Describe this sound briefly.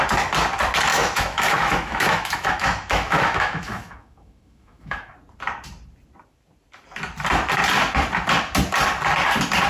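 A puppy pawing and nosing a plastic interactive puzzle toy on a hardwood floor.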